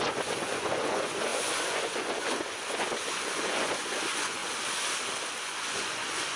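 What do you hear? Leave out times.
Gale-force lodos wind, about force 7, blowing hard across the microphone over a rough sea, with waves breaking.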